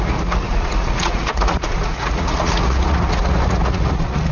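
Wind-driven storm rain pelting a moving chase vehicle: a steady low rumble of wind and road noise, with many sharp ticks and knocks of rain and debris striking the windshield and body.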